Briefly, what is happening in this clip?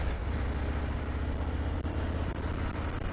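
2017 Harley-Davidson Road Glide Special's Milwaukee-Eight 107 V-twin pulling away from a stop and accelerating.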